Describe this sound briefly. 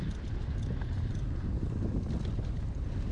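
Steady wind rush on a GoPro action camera's microphone as a mountain bike rolls along dirt singletrack, with tyre noise on the trail and many small clicks and rattles from the bike.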